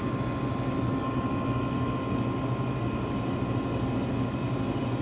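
Scotsman ice machine running in its freeze cycle: a steady mechanical hum and whir, with a thin steady whine that stops shortly before the end.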